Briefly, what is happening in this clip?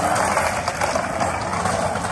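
Homemade electric scooter rolling over brick pavers.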